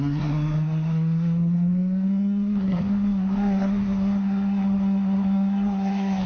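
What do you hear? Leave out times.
Lamborghini Aventador SVJ's V12 engine running steadily at low revs.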